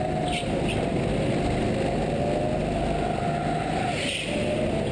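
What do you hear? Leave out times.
Onboard sound of a go-kart engine running hard, its pitch climbing on each straight and dropping back into the corners, over and over. Brief tyre squeals come now and then in the turns.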